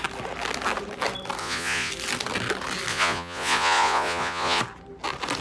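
Latex 260 modelling balloons rubbing and crinkling under the hands as they are squeezed and pinch-twisted: a run of irregular short scrapes that drops away briefly about five seconds in.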